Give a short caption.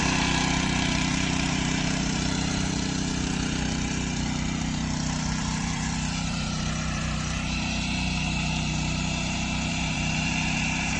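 Small engine of a modified power weeder (rotary tiller) running steadily as it tills soil.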